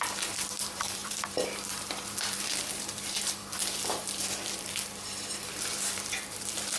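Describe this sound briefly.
Spatula stirring and scraping a thick, stiffening cold-porcelain paste of glue and cornstarch in a glass bowl: faint, irregular scrapes and small clicks against the glass. A steady low hum runs underneath.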